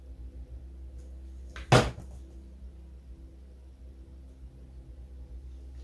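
A plastic paint squeeze bottle set down on a table with one sharp knock about one and a half seconds in, over a faint low hum.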